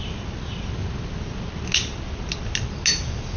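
Silky Pocket Boy folding saw clicking as its blade is swung and locked into position: two sharp clicks about a second apart, with a few fainter ticks between.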